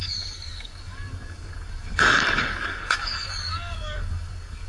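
Two sharp firecracker bangs about a second apart, the first trailed by a short rush of noise.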